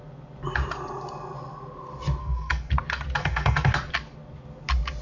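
Computer keyboard being typed on: scattered single key presses, with a quick run of keystrokes about halfway through.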